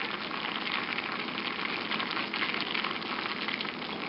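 Pot of mung bean soup at a rolling boil: a faint, steady bubbling with many small pops.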